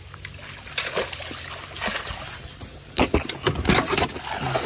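A cluster of sharp knocks and thuds about three to four seconds in, the loudest near the four-second mark, as a live snakehead fish is put into a plastic box among other caught fish. Under it runs a steady low hum.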